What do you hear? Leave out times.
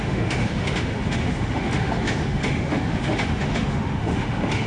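Freight train rolling past: a steady heavy rumble of the cars with a rapid, irregular clicking of steel wheels over the rail joints.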